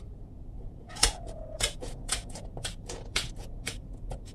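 Metal shears snipping through the tough, spiny skin of a hedgehog fish (porcupinefish), an irregular run of about a dozen sharp clicks.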